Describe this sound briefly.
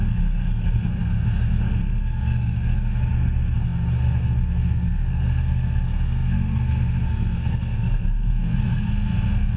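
Engine of the vehicle carrying the camera running at a steady cruise, with a constant rush of road and wind noise.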